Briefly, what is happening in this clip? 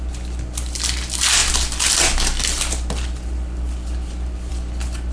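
Trading card pack wrappers being torn open and crinkled by hand, in several short bursts of rustling spread through the stretch.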